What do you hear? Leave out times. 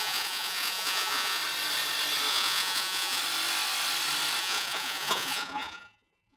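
Cordless compact circular saw running and cutting a 45-degree mitre through a polymer skirting board, a steady loud saw noise.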